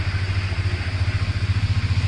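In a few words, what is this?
engine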